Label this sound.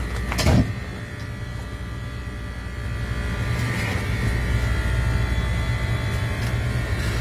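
machine hum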